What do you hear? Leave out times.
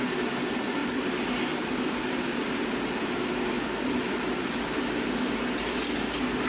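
Steady mechanical hum of a workshop, with a few faint clicks from hoses and parts being handled in an engine bay.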